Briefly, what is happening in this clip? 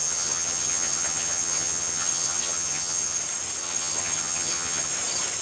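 Crickets chirping outdoors in a steady high-pitched chorus.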